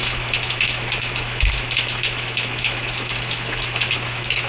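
Rain falling and dripping, heard as many irregular sharp ticks over a steady low hum, with one dull thump about one and a half seconds in.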